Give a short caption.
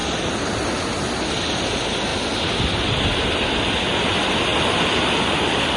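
Fast, muddy river rushing past in a steady wash of turbulent water.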